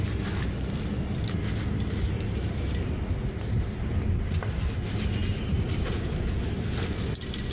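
Dry sand-cement block crushed and crumbled by hand into a clay pot: continuous gritty crunching and rubbing, with a few sharp cracks as pieces break off, over a low rumble.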